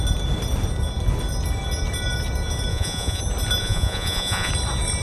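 Small bells, like sleigh bells on a horse's harness, jingling continuously over a low, even rumbling noise.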